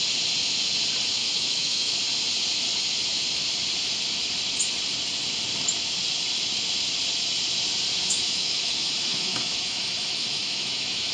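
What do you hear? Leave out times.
Swamp cicada (Neotibicen tibicen) calling.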